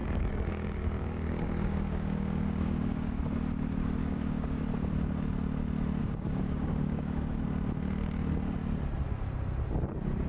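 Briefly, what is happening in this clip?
Motorbike engine running steadily while riding, its pitch drifting up and down with speed.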